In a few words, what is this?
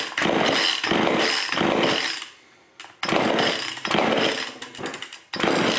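chainsaw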